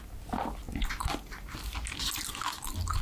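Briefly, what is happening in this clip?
Close-miked chewing and wet mouth sounds of someone eating soft chocolate cake and ice cream, a steady run of small sharp clicks with no talking.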